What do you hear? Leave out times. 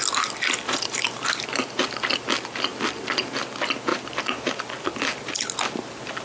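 Close-miked chewing and crunching of a chocolate-and-almond-coated pastry stick: rapid crackly chews throughout.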